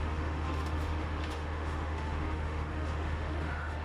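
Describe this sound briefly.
A tow truck's engine idling steadily.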